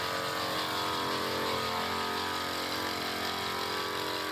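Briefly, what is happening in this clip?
Small engine of a backpack power sprayer running steadily, with voices in the background.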